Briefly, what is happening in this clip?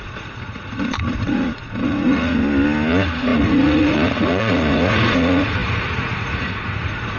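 Enduro motorcycle engine revving up and down over and over as the bike is ridden over rough ground.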